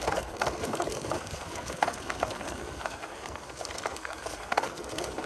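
Folding e-bike rolling over a gravel path: the tyres crunch on loose stones and the bike rattles, giving a steady noise with irregular clicks.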